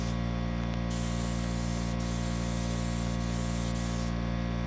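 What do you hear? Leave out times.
Air-powered paint spray gun hissing in several spurts as the trigger is squeezed and released while painting a car's side panel.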